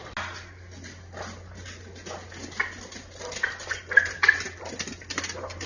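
A young peachick on tiled stairs: light, scattered clicks of its feet on the hard tiles, with a few faint short peeps in the middle.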